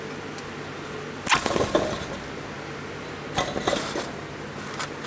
Sound effects > Animals
hamster Squeak， animal sound ，
a hamster's Squeak I recording it by myself by using s sony voice recorder. (ICD-UX560F) The vioce is from by own hamster.